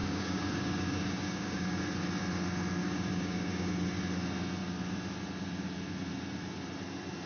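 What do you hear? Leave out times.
Rotary compressor and exhaust fan of a homemade dehumidifier built from window AC coils, running with a steady hum and rush of air.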